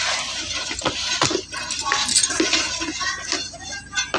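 A handful of light, sharp clicks and small metallic clinks, scattered a second or so apart, over a faint hiss.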